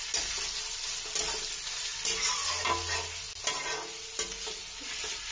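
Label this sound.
frying vegetables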